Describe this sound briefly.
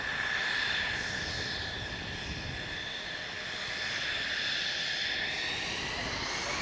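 Mitsubishi F-2's single F110 turbofan engine whining steadily at taxi power over a low rumble.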